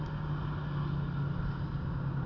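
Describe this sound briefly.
Heavy surf from typhoon swell breaking along a sandy beach: a steady wash of wave noise.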